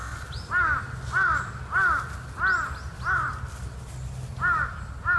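A crow cawing: seven short harsh caws, a quick series of five followed by two more near the end.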